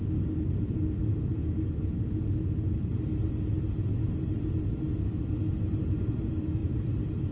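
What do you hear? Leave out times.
Cabin noise of a Boeing 767-400ER on final approach with flaps extended: a steady, loud low rumble of engines and airflow, with a constant hum running through it.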